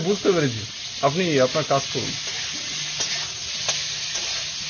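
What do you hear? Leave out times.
Oil sizzling steadily in an aluminium kadai as whole potatoes and eggs fry.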